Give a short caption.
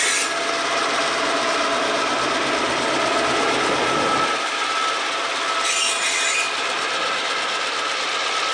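Freight train passing slowly.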